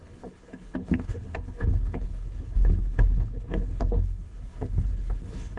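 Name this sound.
transmission parts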